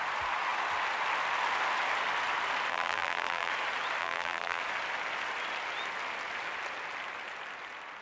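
Crowd applause, fading out over the last few seconds.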